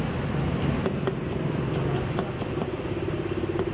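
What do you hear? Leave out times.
Road traffic noise: vehicle engines running and passing with a steady low hum. A few light knocks of a knife chopping herbs and vegetables on a wooden block are scattered through it.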